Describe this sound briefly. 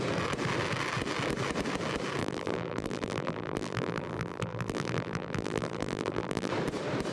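Aerial fireworks display: shells and low ground effects firing in a dense, unbroken barrage of bangs, many close together throughout.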